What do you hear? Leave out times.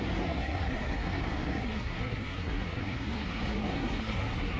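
Dual-sport motorcycle engine running at a steady road speed under wind rush, its engine note rising and falling with the throttle a few times.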